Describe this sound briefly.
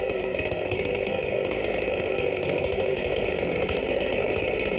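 Husqvarna 395 XP two-stroke chainsaw with a dual-port muffler running steadily at idle.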